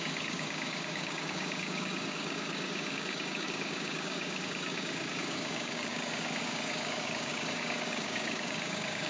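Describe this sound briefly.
Yanmar KE4 compact tractor's diesel engine idling steadily.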